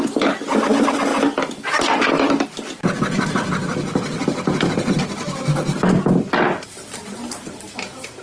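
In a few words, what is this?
saw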